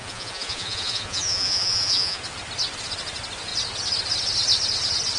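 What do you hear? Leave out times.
Baya weavers chattering at their nests.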